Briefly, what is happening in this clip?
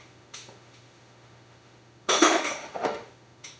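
Small metal parts and hand tools clinking and knocking as they are handled and set down on a workbench: a string of separate sharp clinks, some with a short metallic ring.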